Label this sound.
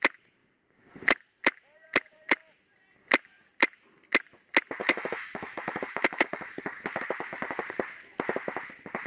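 paintball marker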